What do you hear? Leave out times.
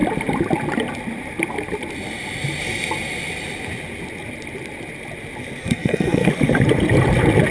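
Scuba diver breathing through a regulator underwater.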